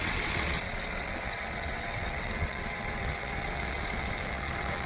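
A large engine running at a steady idle, a continuous low drone. A hiss over it eases about a second in.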